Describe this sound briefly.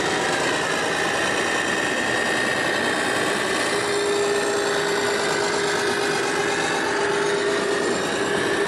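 Radio-controlled 1:8-scale construction models running, with a steady engine-like drone and the whine of their motors gliding up and down in pitch as they move.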